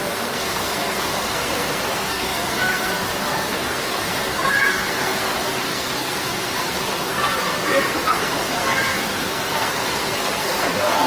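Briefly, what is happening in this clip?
Steady rushing background noise with faint, indistinct voices of people nearby.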